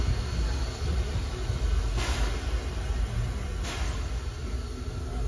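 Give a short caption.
A 1907 Baldwin narrow-gauge steam locomotive working slowly, over a steady low rumble.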